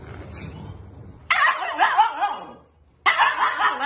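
A husky vocalizing in two stretches of wavering whines, the first starting about one and a half seconds in and the second near the end.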